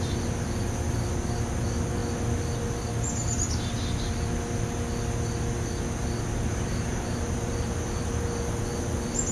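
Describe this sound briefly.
Insects buzzing and chirping steadily over a low hum.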